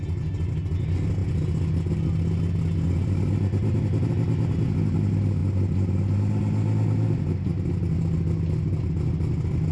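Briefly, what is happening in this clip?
John Deere super stock pulling tractor's turbocharged diesel engine running steadily.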